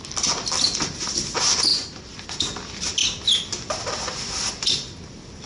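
Dry window cloth rubbed over mirror glass, squeaking in short, irregular high squeaks as it polishes the cleaned glass dry.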